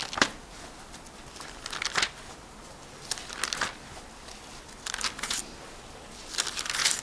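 Thin Bible pages rustling as they are turned to look up a passage: a handful of brief, faint paper rustles spread through an otherwise quiet room.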